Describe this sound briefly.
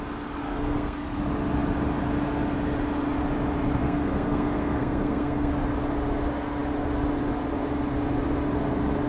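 Steady hum of machinery on an airport cargo apron, a droning tone over a low rumble.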